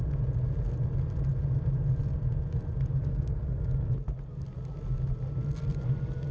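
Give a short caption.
A small wheeled vehicle driving along a path: steady tyre rumble on the surface.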